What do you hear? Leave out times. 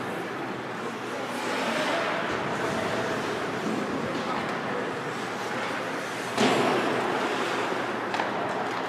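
Ice hockey game in an echoing indoor rink: spectators' voices and shouts over steady arena noise, with sharp knocks from play against the boards.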